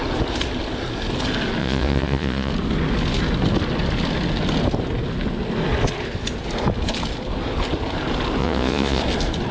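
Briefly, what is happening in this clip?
Mountain bike rolling fast down a dirt trail: a steady rush of wind on the microphone over tyre noise on dirt, with frequent short clicks and rattles as the bike goes over bumps.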